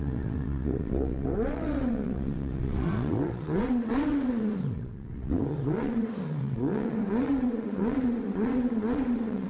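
Kawasaki Z750 inline-four motorcycle engine revving up and down again and again as the throttle is opened and closed, with quicker, shorter rises and falls in pitch in the second half.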